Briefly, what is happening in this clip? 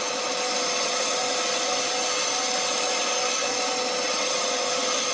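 A couple of sharp clicks.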